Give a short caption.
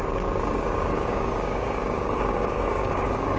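Steady drone of motor vehicle engines running at low speed.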